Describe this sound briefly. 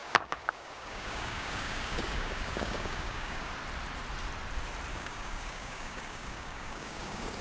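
Stones knocking together as they are set into a fire ring.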